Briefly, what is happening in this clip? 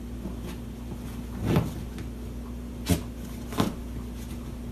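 Dog digging into a puffy comforter on an armchair: soft fabric rustling.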